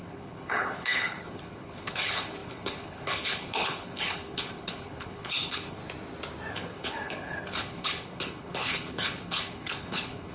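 A metal fork stirring dry flour in a plastic bowl, mixing in the spices: irregular short scrapes of the tines through the flour and against the bowl, about two or three a second.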